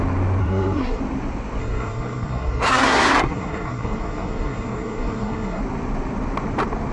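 Steady engine and road noise inside a moving car, picked up by a dashcam, with a brief loud rush of noise about two and a half seconds in.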